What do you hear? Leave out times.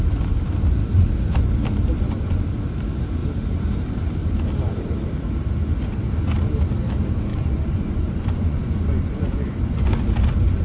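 Steady low rumble of a moving vehicle, running evenly with a few faint clicks and knocks.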